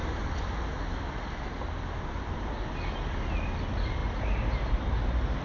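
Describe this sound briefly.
Busy street ambience: steady traffic noise with a strong low rumble, and a few faint short chirps above it.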